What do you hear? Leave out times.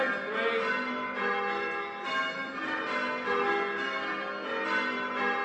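Change ringing on a ring of eight church bells with a 10 cwt tenor in G, the bells struck one after another in a steady, unbroken rhythm.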